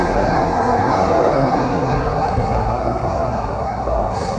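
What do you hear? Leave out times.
A steady, loud rushing noise with a low hum underneath, unbroken throughout.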